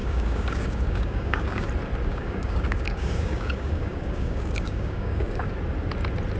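A person chewing food close to the microphone, with scattered small clicks over a steady low rumble.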